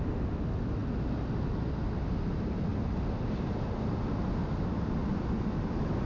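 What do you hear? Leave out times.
Car driving along a winding road.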